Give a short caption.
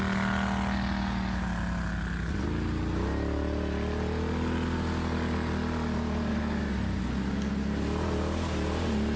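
ATV engine running under varying throttle on a trail ride, its pitch rising and falling with speed.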